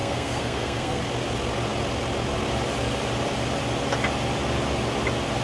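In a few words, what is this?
machine hum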